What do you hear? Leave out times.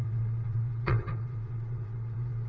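Tow truck engine idling with a steady low hum. A few sharp knocks and clanks break in.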